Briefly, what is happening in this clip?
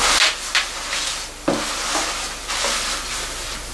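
Gloved hands scrubbing shampoo lather through wet, thick 4B natural hair: a wet rubbing that swells and fades in irregular strokes.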